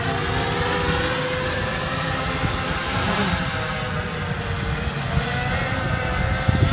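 Radio-controlled scale model of a Canadair CL-84 tilt-wing aircraft, its propellers and motors droning steadily in flight, the pitch drifting slightly up and down. A few light knocks near the end.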